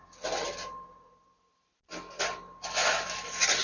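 Aluminium foil rustling and crinkling in short bursts as it is lifted off hot casserole pans at an open oven, with a faint steady high hum underneath.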